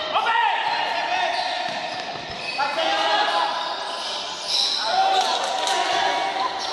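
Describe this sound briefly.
Indoor basketball game: a ball bouncing on the court amid players and spectators calling and shouting, with no clear words, all echoing in a large gym hall.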